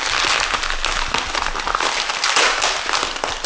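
White plastic bubble mailer crinkling and rustling as hands peel open its sealed flap, with a louder crackle about two and a half seconds in.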